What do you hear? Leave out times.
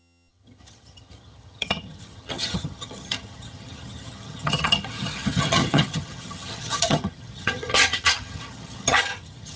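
Metal tools and parts being handled, giving a string of irregular clinks and knocks.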